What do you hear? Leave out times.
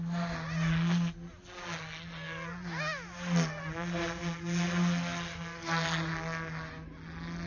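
Goosky S2 electric RC helicopter with a 3D-printed frame flying fast aerobatics: a steady high buzzing whine from its spinning rotor and motors.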